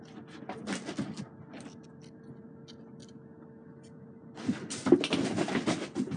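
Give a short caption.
Scattered rustling and scratching against fabric and cardboard as newborn kittens squirm in a lined box, in short clusters with quiet between.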